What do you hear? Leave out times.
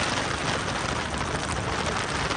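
Robinson R44 helicopter in flight: a steady low drone of rotor and engine under a loud rush of wind over the microphone held outside the cabin.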